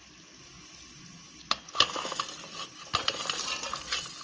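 Peeled garlic cloves, shallots and fennel seeds being pushed off a steel plate into a steel mixer-grinder jar: a few sharp clinks against the metal and light rattling as they drop in, starting after about a second and a half of near quiet.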